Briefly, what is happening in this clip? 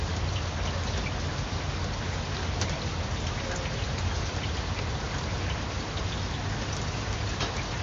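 Steady rain falling, with single drops tapping out sharply here and there above the even hiss.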